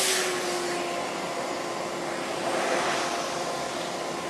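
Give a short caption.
Shop vac running steadily with a whine, its hose nozzle drawn over a deer mount's hair to suck out cleaning foam and moisture. The suction note shifts as the nozzle seals against and lifts off the hair.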